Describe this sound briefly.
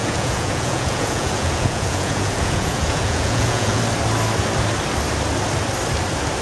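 Steady rain falling on the street and roofs, an even hiss.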